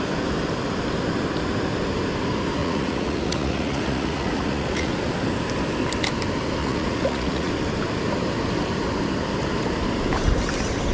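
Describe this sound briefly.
Steady rushing of water flowing over a river weir, with a few brief knocks.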